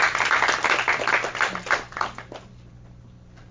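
Audience applauding, the clapping dying away about two and a half seconds in.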